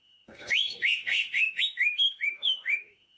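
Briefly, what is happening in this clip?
Cucak ijo (green leafbird) singing.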